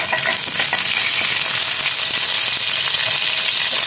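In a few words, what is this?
frying oil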